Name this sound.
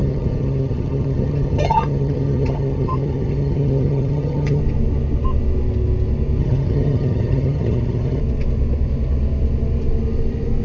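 tractor engine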